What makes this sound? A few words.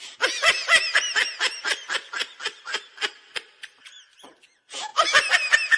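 laughter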